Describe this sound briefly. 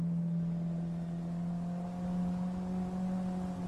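Outboard jet motor on an aluminium jon boat running hard at a steady high pitch while powering up through shallow river rapids, over the rush of water.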